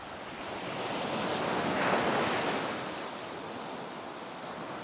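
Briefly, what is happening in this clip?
Ocean surf.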